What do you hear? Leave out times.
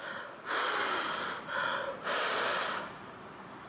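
A person eating a large mouthful of steaming-hot instant noodles: a run of breathy puffs and slurps, about five in all.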